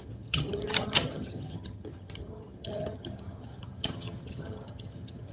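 Fingers mixing rice with food on a plate: soft squishing with a cluster of sharp little clicks in the first second or so and a few more later.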